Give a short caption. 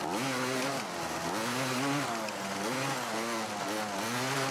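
Four-wheeler (ATV) engine being ridden hard, its revs rising and falling again and again with the throttle, over a steady rushing noise.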